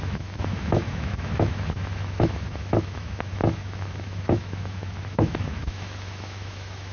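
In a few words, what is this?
hammer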